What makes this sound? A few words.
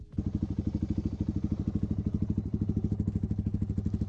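motorcycle engine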